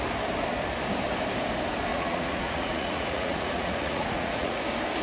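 Steady rushing-water noise of an indoor waterpark, with no sudden sounds.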